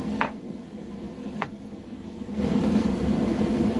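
A steady low mechanical hum that grows louder about two and a half seconds in, with a couple of short knocks as a raw whole chicken is handled on a wooden cutting board and set into a ceramic bowl.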